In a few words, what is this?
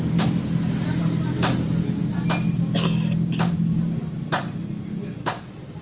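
clicks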